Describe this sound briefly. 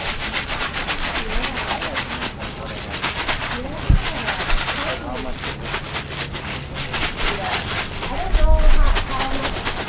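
Ice and rock salt crunching and shifting inside a plastic zip bag wrapped in a towel as the bag is shaken and squeezed to freeze homemade ice cream.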